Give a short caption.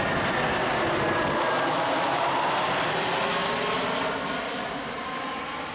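Airbus A319's CFM56 turbofan engines at approach power as the jet passes low overhead on final approach.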